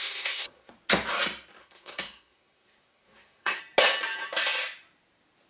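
Silica gel beads rattling inside a metal tin as it is shaken, stopping about half a second in; then a few metallic clanks and scrapes from the tin and its lid being handled, with a sharp knock about three and a half seconds in.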